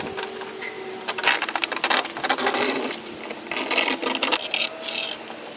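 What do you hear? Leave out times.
Irregular knocks and clatter of hands-on work on a small wooden-keeled boat.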